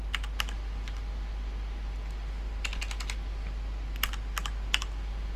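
Computer keyboard being typed on: a few single key taps, then two short quick runs of keystrokes about two and a half and four and a half seconds in, over a steady low hum.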